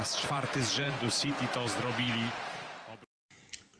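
Speech: a man's voice, apparently the TV match commentator, talks over the broadcast for about two and a half seconds, then fades away. A brief total drop-out follows near the end.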